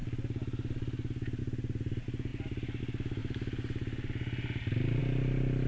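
Yamaha 155 cc single-cylinder scooter engine running at low road speed with a steady pulsing note. The throttle opens and the engine gets louder about four and a half seconds in.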